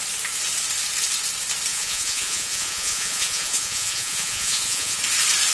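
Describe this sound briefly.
Masala-coated catla fish steaks shallow-frying in hot oil in a flat pan.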